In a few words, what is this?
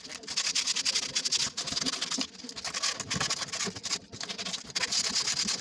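sandpaper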